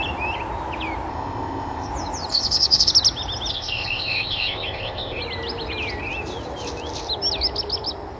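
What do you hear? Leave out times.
Wild songbirds singing: several phrases of rapid chirping trills.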